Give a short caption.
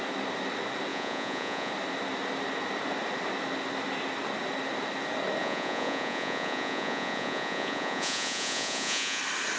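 R62A subway train standing at the platform with its doors open, giving a steady hum with a high, steady whine.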